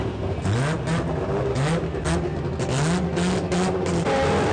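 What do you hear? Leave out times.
Honda-powered import drag car engine revving up and down repeatedly.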